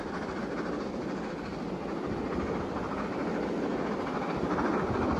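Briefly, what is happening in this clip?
LMS Jubilee class three-cylinder steam locomotive 45562 'Alberta' working hard with a passenger train.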